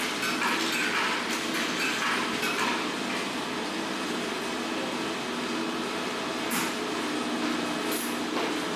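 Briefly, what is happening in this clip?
Coin-laundry machines running with a steady hum.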